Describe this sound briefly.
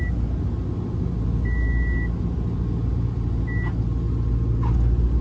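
American Champion Super Decathlon's four-cylinder Lycoming engine and propeller running, heard from inside the cockpit as a steady low rumble.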